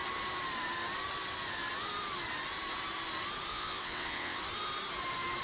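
FPV quadcopter's brushless motors and propellers whining, the pitch wavering and dipping with the throttle, over a steady loud hiss of propeller wash.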